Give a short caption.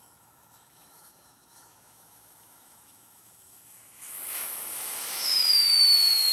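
Novelty train firework.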